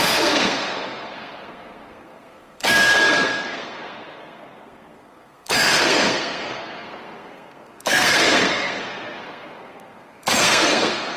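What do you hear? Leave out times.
Taurus 627 Tracker .357 Magnum revolver with a ported barrel being fired.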